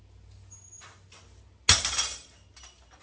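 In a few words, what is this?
barbell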